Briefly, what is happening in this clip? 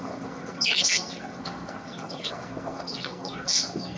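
Budgerigar chirping and chattering in many short, sharp high chirps at irregular intervals, over a faint steady hum.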